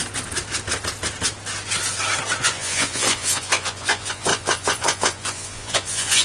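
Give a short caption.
Sponge dauber dabbing and rubbing ink onto the edges of a cardstock box, a quick run of soft taps and scrapes on the paper.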